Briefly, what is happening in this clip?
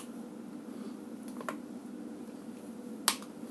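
A dozen or so short, sharp clicks and light taps at irregular intervals.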